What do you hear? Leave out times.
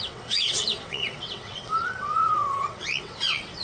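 Songbirds chirping and singing: many short, varied whistled notes, rising and falling glides and quick trills in irregular bursts, with brief lulls.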